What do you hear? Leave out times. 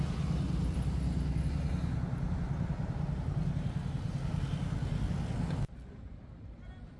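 City street ambience with road traffic and passers-by's voices.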